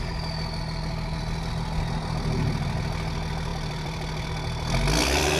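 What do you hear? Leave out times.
A 1994 Dodge 3500's 5.9-litre Cummins 12-valve turbo-diesel running at low revs through an upright exhaust stack in the bed, with a few brief throttle rises.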